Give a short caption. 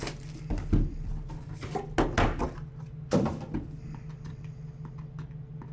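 Cardboard boxes of trading cards being handled and set down on a table: a scatter of about eight knocks and taps.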